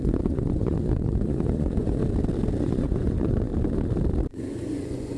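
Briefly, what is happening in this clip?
Honda V-twin dual-sport motorcycle running on the move on gravel and dirt tracks, with wind rushing over the bike and the mount-side microphone.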